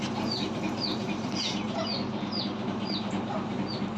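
A bird chirping over and over: short, high, falling chirps about twice a second, over a steady low hum.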